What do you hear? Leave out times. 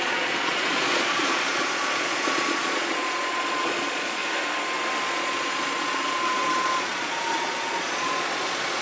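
Dreametech H12 Pro cordless wet-dry vacuum running as it sucks up a spill of oatmeal and oat milk: a steady whirring with a high motor whine.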